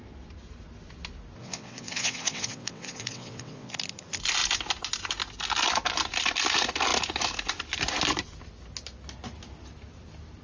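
Foil trading-card pack wrapper crinkling and tearing open in gloved hands: a run of sharp crackling rips over several seconds, loudest in the middle, then handling stops.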